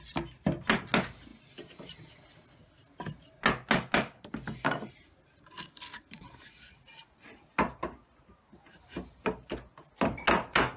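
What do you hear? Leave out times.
Hand saw cutting pine rails in several runs of quick back-and-forth strokes, with a chisel working out the waste of a lap-joint notch.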